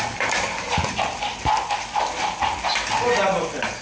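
A plastic spoon stirring a thick tomato-and-pepper sauce frying in a nonstick pot: sizzling, with repeated clicks and scrapes of the spoon against the pan.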